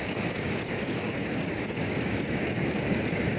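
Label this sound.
cricket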